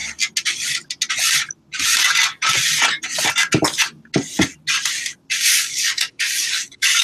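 Ivory black watercolour paste being worked by hand in an enamel tray: a run of about a dozen rhythmic rubbing and scraping strokes, roughly one every two-thirds of a second, as the wet pigment is mixed with water and gum arabic.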